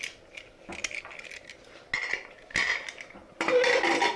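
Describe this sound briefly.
Metal clinks and knocks on a pressure cooker.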